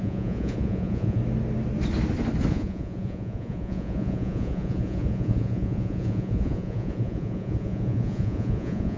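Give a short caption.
Double-decker bus running along the road, heard from the upper deck.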